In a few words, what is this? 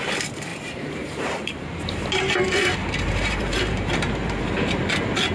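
angle grinder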